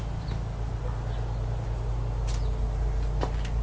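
Steady low outdoor rumble, as of distant traffic or a running engine, with a few brief faint chirps.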